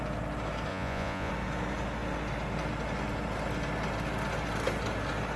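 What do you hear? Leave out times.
Kioti NX4510 tractor's diesel engine running steadily.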